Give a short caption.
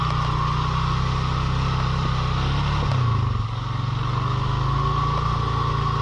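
Off-road vehicle engine running at a steady speed.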